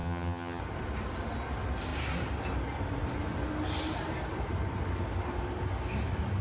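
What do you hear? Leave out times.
Cabin noise inside a Hong Kong MTR M-Train accelerating out of a station: a steady rumble of wheels on track with a faint motor whine edging up in pitch, growing slowly louder.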